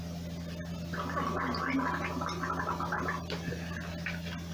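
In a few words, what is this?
gargling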